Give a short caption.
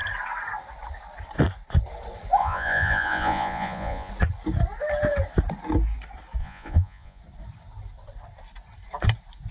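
Muffled, wavering screams heard underwater in a free diver's GoPro recording: short rising-and-falling cries early on.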